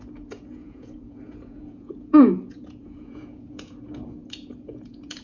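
A person chewing a mouthful of McDonald's double cheeseburger: soft, wet mouth clicks and squelches scattered irregularly. About two seconds in, one short vocal sound falls in pitch, louder than the chewing.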